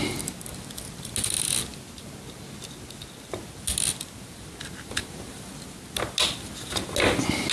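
Fine Torx screwdriver working small screws out of the plastic housing of a GPS dog-collar unit: scattered light clicks and a brief scrape, then a few sharper metallic ticks near the end as the tiny screws are set down on a wooden table.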